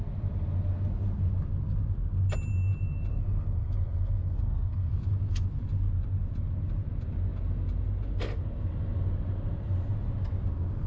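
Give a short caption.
Steady low rumble of a car's engine and tyres heard from inside the cabin while driving.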